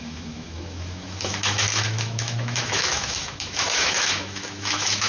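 Plastic packaging rustling and crackling as shopping items are handled and set down, in an irregular run of crackles starting about one and a half seconds in, loudest about four seconds in.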